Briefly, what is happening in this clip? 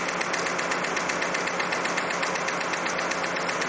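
Industrial multi-needle embroidery machine stitching at speed, a rapid, steady, even clatter of needle strokes as it sews sequins and rattail cord onto fabric.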